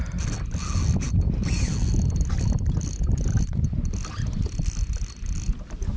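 A small mechanism being worked with a whirring, ratcheting sound, over wind rumble on the microphone and water noise.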